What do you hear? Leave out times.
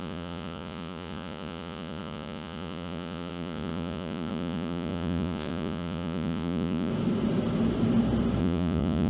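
Car cabin noise while driving.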